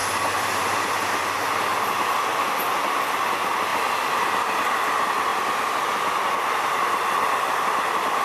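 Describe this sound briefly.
Express passenger train passing at high speed.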